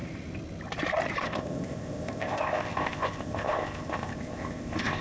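Water splashing and sloshing beside a sea kayak's hull in short, irregular bursts as a bonefish thrashes at the surface alongside, with a couple of sharp knocks about a second in.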